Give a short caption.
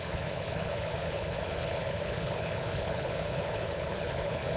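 Claas Lexion combine harvester running steadily while cutting and threshing rice, its engine and machinery making a continuous mechanical noise with a faint high whine. It grows slowly louder as the machine comes closer.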